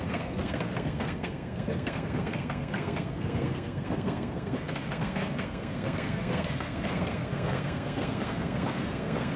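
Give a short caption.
Freight train of boxcars rolling past, steel wheels clattering steadily over jointed rail.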